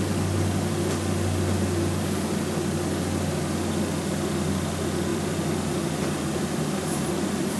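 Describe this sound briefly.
Room tone.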